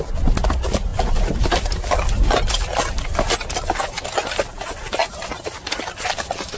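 A rapid, irregular series of sharp clicks and knocks over a low rumble, cutting off suddenly near the end.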